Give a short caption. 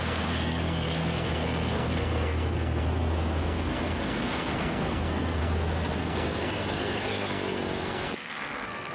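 Roadside traffic as heavy diesel trucks pass: a steady low engine hum with tyre and road noise.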